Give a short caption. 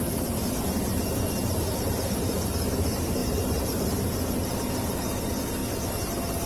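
Military rescue helicopter's turbine engines and rotor running steadily in a hover, heard from the open cabin door: dense rotor noise with a steady high whine over it.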